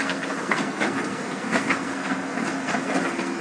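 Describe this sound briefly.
Tracked excavator's diesel engine running steadily while its bucket works earthbags, shaking out the earth.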